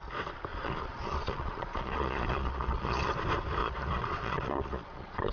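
Wind buffeting the microphone over the steady rush of a fast, riffled river, with a few brief knocks and scuffs, the loudest about five seconds in.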